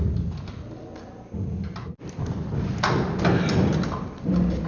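Screwdriver turning the screws that fix a ceiling fan's metal blade to the motor housing: irregular scraping and light metal clicks, with a brief break a little over one and a half seconds in.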